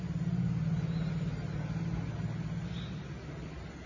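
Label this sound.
vehicle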